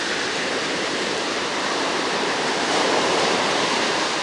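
Ocean surf breaking and washing up a sandy beach: a steady rush of foam that swells louder about three seconds in as a wave comes up the sand, then eases off near the end.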